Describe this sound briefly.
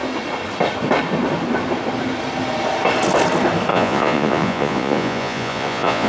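Red regional train of single-deck coaches rolling past close by, its wheels clicking over rail joints in pairs and small groups over a steady rumble.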